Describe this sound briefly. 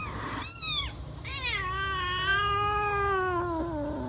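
Kitten meowing: a run of long, drawn-out calls that slide up and down in pitch, with a few short high cries between them.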